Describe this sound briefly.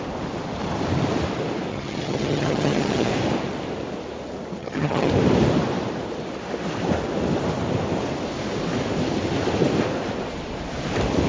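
Ocean surf.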